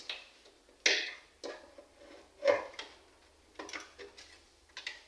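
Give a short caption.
Scattered clicks and knocks of hands handling power-supply cables and plugging connectors inside the open steel case of an HP ProDesk 600 G1 tower.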